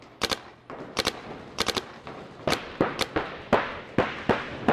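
Paintball markers firing: sharp pops in irregular volleys and quick pairs, coming thicker in the second half, with a short echo after each shot.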